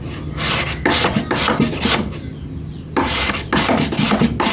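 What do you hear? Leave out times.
Scissor blade being rubbed in quick, rasping strokes across fine 1000-grit sandpaper to sharpen a dull edge.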